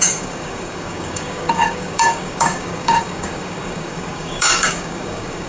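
Steel spoon clinking against metal dishes and the pan: a scattering of light clinks, then a louder quick clatter a little before the end.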